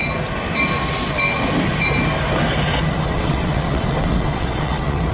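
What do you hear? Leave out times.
CSX freight train pulling away behind an EMD diesel locomotive: a steady low rumble of engine and rolling wheels.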